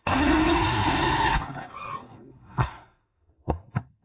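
FPV racing quadcopter's brushless motors whining at high throttle, the pitch creeping up, then cutting off suddenly as the quad crashes. A few brief whirs and several sharp knocks follow.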